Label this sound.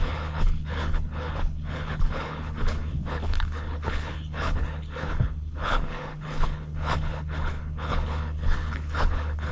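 breathing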